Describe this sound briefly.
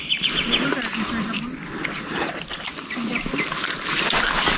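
Steady high-pitched insect chorus.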